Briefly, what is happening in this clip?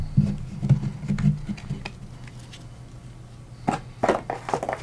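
Panini Prizm trading cards being flipped through by hand, with small ticks and slides of card stock as each card is moved.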